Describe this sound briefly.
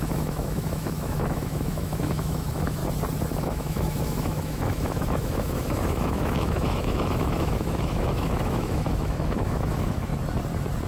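Motorboat engine running at speed under tow load, with the wake rushing behind the boat and wind buffeting the microphone.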